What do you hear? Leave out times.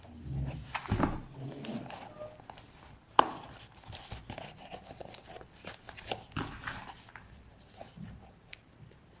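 Paper and cardboard being handled and folded by hand around a cardboard tube: intermittent rustling and crinkling with scattered light clicks, and a couple of sharp knocks.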